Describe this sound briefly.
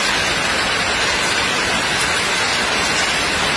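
Steady rain falling on wet paved ground: an even hiss with faint scattered drop ticks.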